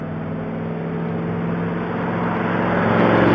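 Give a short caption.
Motorcycle driving past at speed.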